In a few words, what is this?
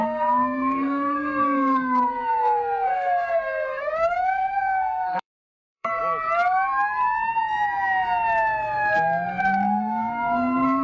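siren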